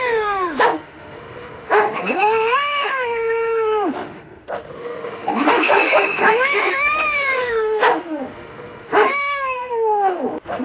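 Cat yowling in long, drawn-out wails that rise and fall in pitch, about five of them, with short sharp dog barks between the calls.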